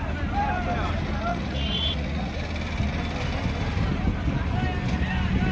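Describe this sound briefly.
Several men talking at once, a continuous crowd chatter, over the steady low hum of a heavy diesel engine running.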